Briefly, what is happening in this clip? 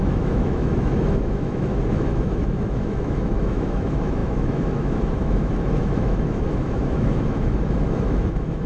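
Car engine heard from inside the cabin, accelerating at full track speed.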